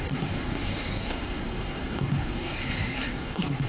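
Computer mouse button clicking in quick pairs of double-clicks that open folders: one pair soon after the start, another about two seconds in, and a quick run of four clicks near the end. The clicks are faint over near-silent room tone.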